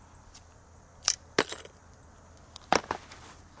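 Scattered sharp clicks and taps of fishing tackle being handled, three louder ones about a second apart among fainter ticks, over a low steady background hiss.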